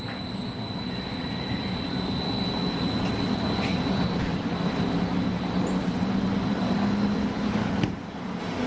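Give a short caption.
Coin-operated tornado simulator booth's blower running at full blast, a loud steady rush of wind.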